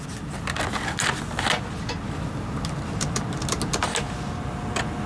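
Scattered clicks, then a run of keystrokes on a laptop keyboard. After the last key press, about four seconds in, a steady hum starts as the laptop's 3.5-inch floppy drive spins to read the diskette.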